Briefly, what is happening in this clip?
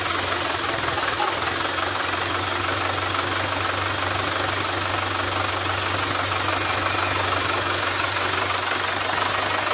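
Vintage blue Fordson tractor's engine idling steadily with an even clatter.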